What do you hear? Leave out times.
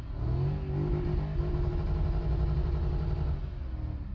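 BMW drift car's engine heard from inside the cabin, revving hard as it is drifted, its pitch rising and falling quickly with the throttle.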